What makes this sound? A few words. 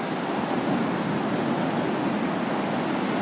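ocean surf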